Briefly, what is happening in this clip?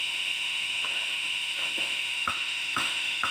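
A steady, high-pitched drone of rainforest insects, with a few sharp clicks from small objects being handled close by.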